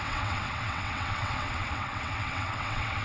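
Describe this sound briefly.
Steady rushing wind noise on a helmet-mounted GoPro's microphone during a fast downhill bicycle descent on asphalt.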